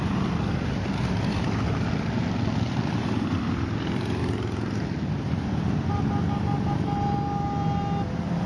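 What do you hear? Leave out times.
A long column of cruiser motorcycles passing one after another, the engines of many bikes blending into a steady, continuous rumble.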